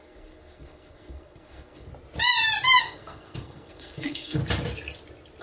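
Two loud, short squeaks about two seconds in, then a bathroom sink tap running, with water splashing into the basin.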